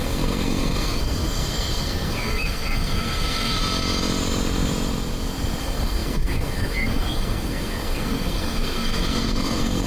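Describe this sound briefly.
Blade 130X RC helicopter's electric motors and spinning rotors giving a steady whine that swells and fades a little, over a rumble of wind.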